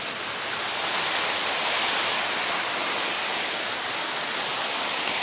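Steady rushing hiss of a waterfall and its cascading creek. About five seconds in, it jumps suddenly louder and stays there.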